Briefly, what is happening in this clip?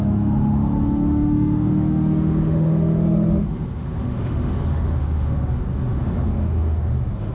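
Golf VII GTI Performance's turbocharged 2.0-litre four-cylinder engine under hard acceleration on track, heard from inside the cabin: the engine note climbs repeatedly and drops sharply several times, as with gear changes and lifts into corners, over steady road and tyre noise.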